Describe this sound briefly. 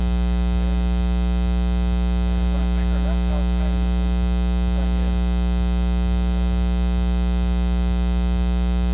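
Steady, loud 60 Hz mains hum with a stack of higher harmonics: ground-loop noise induced into the camera's audio by running the camera from its AC adapter while recording.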